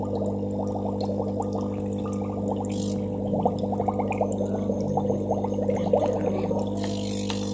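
Venus Aqua AP208 aquarium air pump humming steadily while the air from its tubes bubbles up through the water of a fish bowl in a quick, continuous patter of small bubbles.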